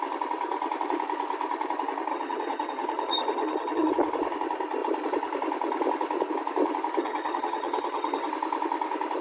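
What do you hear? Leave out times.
Royal Enfield Himalayan's single-cylinder engine running steadily at low speed, heard from the rider's seat as it pulls along a grassy dirt trail.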